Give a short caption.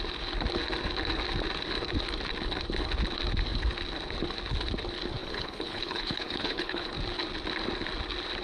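Mountain bike rolling down a gravel road, heard from a handlebar-mounted camera: a steady rolling crunch from the tyres with frequent small knocks and rattles from the bike, and wind rumble on the microphone.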